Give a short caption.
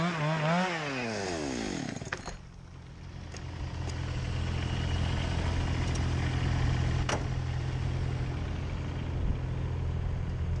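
A chainsaw engine wavers in pitch.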